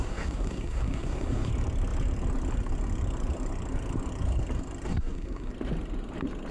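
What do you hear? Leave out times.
Mountain bike rolling along a bumpy dirt singletrack: a continuous low rumble from the tyres on the ground, with frequent sharp clicks and rattles from the bike jolting over bumps.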